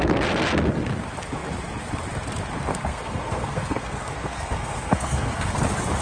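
Wind buffeting the microphone of a camera held out the window of a moving vehicle, then a steady hiss of tyres rolling on a gravel road with a few sharp ticks from loose stones.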